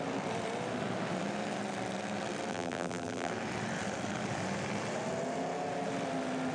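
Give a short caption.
Several demolition derby cars' engines revving at once, their pitches rising and falling and overlapping over a constant loud din.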